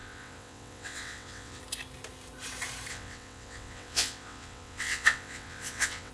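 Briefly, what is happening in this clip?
Plastic clicks, scrapes and knocks as a wall-adapter power supply's case is pried apart and its circuit board is pulled out by hand.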